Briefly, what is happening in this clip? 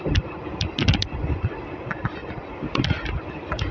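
ICF passenger coach of a moving express train: a steady running rumble of wheels on the track, with irregular sharp clicks and knocks.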